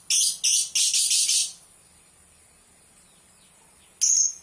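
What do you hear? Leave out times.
Lovebird calling: loud, short, high-pitched chirps given in quick runs of several notes.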